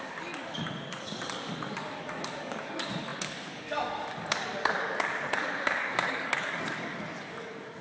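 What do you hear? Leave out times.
Table tennis ball clicking off bats and table again and again during a rally, with short pauses between strokes.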